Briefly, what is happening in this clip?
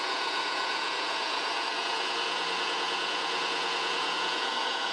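Steady, unbroken whir of a radio-controlled model Liebherr mobile crane's small electric motors and gearing running while it holds a boulder on its hook. Several steady whining tones sit over a hiss, with no starts or stops.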